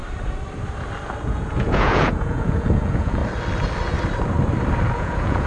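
Wind buffeting the camera microphone on a moving e-bike: a steady low rumble, with a short hissing gust about one and a half seconds in.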